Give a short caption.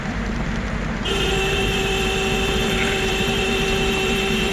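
Steady engine and tyre rumble heard inside a vehicle driving on a snow-covered road.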